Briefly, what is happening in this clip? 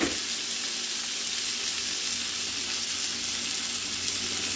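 King mackerel steak pan-frying in butter and garlic in a nonstick skillet: a steady sizzling hiss.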